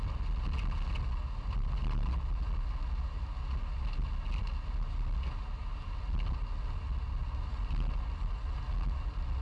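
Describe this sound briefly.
Classic Fiat 500's air-cooled two-cylinder engine running steadily while the car is driven, a deep, even drone that hardly changes.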